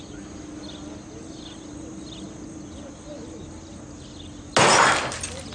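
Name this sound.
bang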